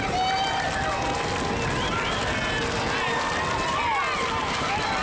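Several people shouting and calling, with short rising and falling cries, over a constant loud rumbling noise as an ox-drawn racing cart and galloping horses pass.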